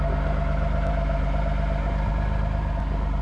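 Cummins 5.9-litre inline-six turbo diesel in a 2005 Dodge Ram 3500 idling steadily just after a cold start at 0 °F, with an even, rapid diesel pulse.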